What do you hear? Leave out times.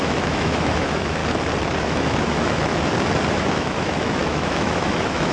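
Single-engine light aircraft's propeller engine running steadily at full power through the take-off and climb-out, buried in heavy wind rush on the outside-mounted microphone.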